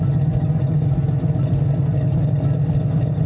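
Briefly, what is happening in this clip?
Tow truck's engine idling steadily, a low even drone with no change in speed.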